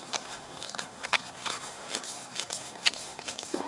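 Screwdriver turning a small screw through a sheet-metal flange collar into a disc: a run of irregular light clicks and ticks, with a brief squeak near the end.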